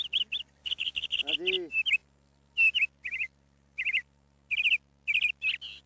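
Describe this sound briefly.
Chirping animal calls.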